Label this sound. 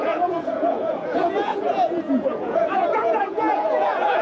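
gunshots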